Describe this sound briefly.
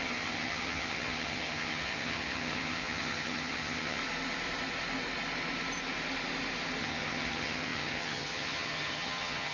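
Band sawmill blade running steadily through a large log, with a loud, even hiss of the cut and the machine's drive.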